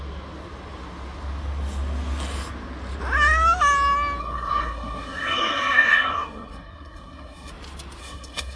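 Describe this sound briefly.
Adult tabby cat yowling angrily in defence of her kittens.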